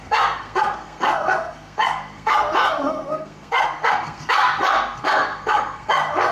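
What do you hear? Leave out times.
Shih Tzu giving a few soft rising whines.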